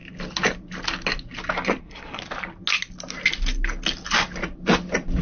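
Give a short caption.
Close-miked chewing of cold buckwheat noodles and marinated pork rib meat: a steady run of wet mouth clicks and small crunches.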